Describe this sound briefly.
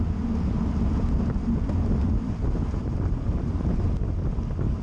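Wind rushing and buffeting over the microphone of a camera on a moving bicycle at racing speed, a loud, steady low rumble.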